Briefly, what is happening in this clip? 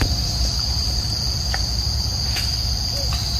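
Insects droning steadily at one high pitch, over a low rumble, with a few faint short chirps and clicks.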